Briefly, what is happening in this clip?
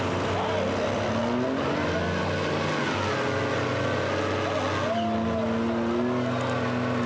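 Heavy diesel engines, led by the Dodge mega truck's Cummins, running hard under load in a tug of war.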